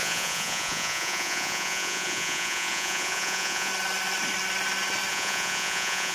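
Electric drill with a paddle mixer stirring freshly tinted paint in a plastic bucket, its motor running at a steady speed.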